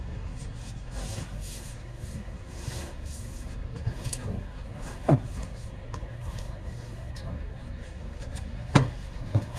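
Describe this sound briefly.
Thick, heavy EV rapid-charger cable being handled and hung back on the charger.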